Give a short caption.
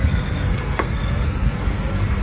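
Steady low rumble of motor vehicle traffic, with a few faint clicks.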